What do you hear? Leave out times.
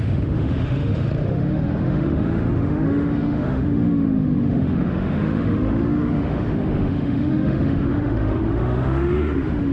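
Yamaha YZ450F single-cylinder four-stroke engine racing under full load, its revs climbing and dropping over and over through gear changes and corners, with steady wind rush over the camera microphone.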